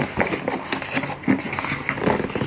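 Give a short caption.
Cardboard box being handled and opened by hand: irregular rustling and scraping of the cardboard, with light taps and knocks.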